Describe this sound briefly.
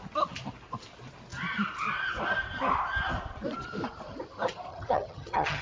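Chimpanzees vocalizing.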